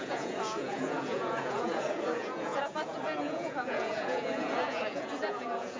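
Audience chatter: several people talking at once, a steady babble of overlapping voices with no single speaker standing out.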